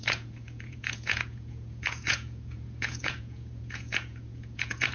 Sound effects > Objects / House appliances
FOLYProp-Samsung Galaxy Smartphone, CU Spray Bottle, Pull Trigger, No Water Nicholas Judy TDC
A spray bottle trigger being pulled. No water.